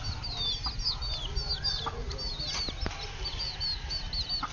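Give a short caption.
Chicken chicks peeping over and over in short, high, falling notes, with hens clucking now and then, over a steady low rumble.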